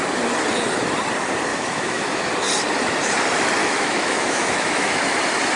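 Ocean surf breaking and washing up over a sandy beach, a steady even noise of waves and foam.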